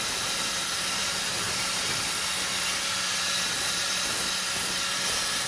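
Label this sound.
arc welder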